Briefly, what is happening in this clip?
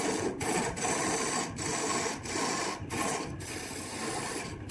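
A turning tool cutting a large wooden log blank spinning on a wood lathe: a continuous rough shaving and scraping noise, broken by many brief gaps as the cut stops and starts, while the blank is roughed into shape.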